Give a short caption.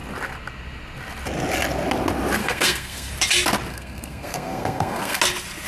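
Skateboard wheels rolling on rough asphalt, broken by many sharp clacks as the board is popped, lands and slides along a metal flat rail and a wooden box.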